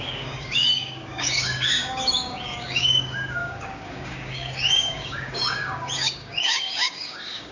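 Parrots squawking and chirping in a quick series of short calls that glide up and down in pitch. A low steady hum runs underneath and stops about six and a half seconds in.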